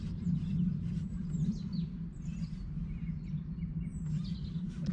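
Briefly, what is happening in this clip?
Small birds chirping and calling again and again, over a steady low hum.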